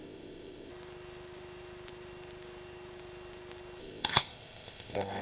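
Radio Shack 100-watt soldering gun switched on, its transformer giving a steady hum while it heats the wire joints. The hum cuts off with a sharp click about four and a half seconds in.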